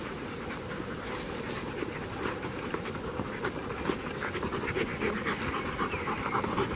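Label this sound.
dog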